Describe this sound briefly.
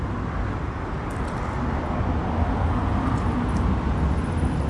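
Street traffic: motor vehicles running and passing with a low engine rumble.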